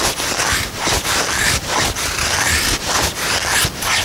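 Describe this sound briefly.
A Battle Horse Knives Battlelore knife shaving thin curls down a split wooden stick to make a feather stick: a quick, steady run of short scraping strokes of steel on wood.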